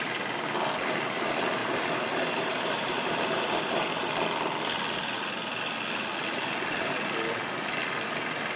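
Wood lathe running while a hand-held turning tool cuts a spinning wooden blank: a steady scraping, rasping noise with a thin high whine over it.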